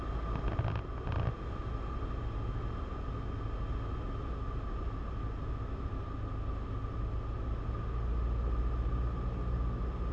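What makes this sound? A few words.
airplane engine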